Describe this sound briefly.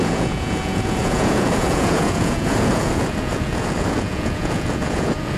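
Electric motor and propeller of a Quanum Observer FPV plane whining in flight, heard from its onboard camera, with wind rushing over the microphone.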